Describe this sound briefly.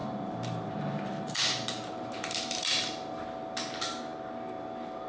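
Cooked Dungeness crab shell being broken and picked apart by hand.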